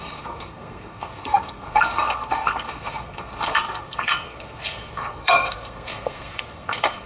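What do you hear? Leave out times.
Steel socket and wrench working the hex of a pump's cartridge shaft seal loose: scattered metallic clicks and clinks, in clusters.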